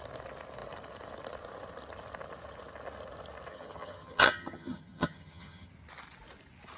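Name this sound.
boiling pot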